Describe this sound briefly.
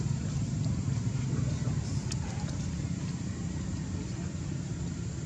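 Steady low rumble of outdoor background noise, even in level throughout.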